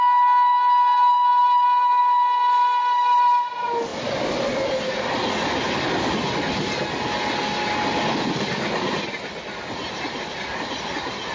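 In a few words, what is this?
train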